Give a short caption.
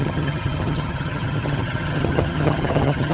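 Honda motorcycle engine running steadily while riding along a road, with wind buffeting the microphone.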